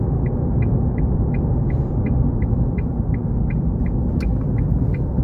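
A car driving on a sealed road, heard from inside the cabin: steady engine and tyre rumble, with a faint regular tick about three times a second.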